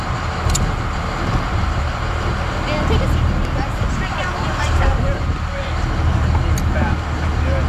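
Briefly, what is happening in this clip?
Boat engine running with a steady low rumble, with wind and water noise on the microphone.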